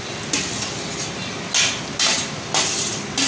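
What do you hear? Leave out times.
A steel ladle scrapes and knocks chopped onions and tomatoes off a steel platter into a pressure cooker.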